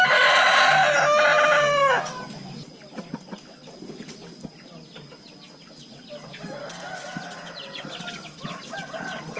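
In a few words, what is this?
rooster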